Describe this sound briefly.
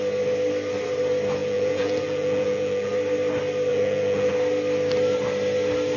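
Candy front-loading washing machine running while its drum turns wet laundry: a steady hum with one clear mid-pitched tone over lower ones.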